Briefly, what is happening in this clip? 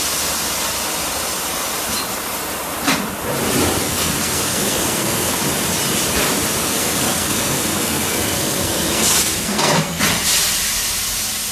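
Automatic packaging machine running.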